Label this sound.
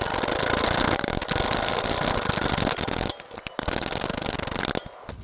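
ratchet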